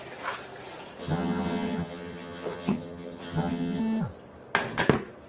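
Water spraying from a handheld shower head onto a dog. A low, pitched drone of unclear origin swells up, holds and fades about every two seconds, and a few sharp clicks come about four and a half seconds in.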